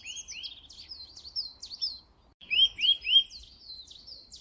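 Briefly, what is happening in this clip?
Several small songbirds chirping and singing together in a dense, continuous chorus of high notes.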